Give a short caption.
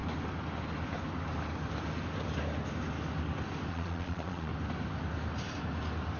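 Freight cars of a long train rolling past: a steady rumble of steel wheels on rail with scattered clicks and clanks.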